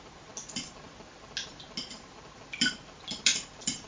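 Metal fork beating raw eggs in a glass bowl, clinking against the glass in short, irregular taps, roughly two or three a second.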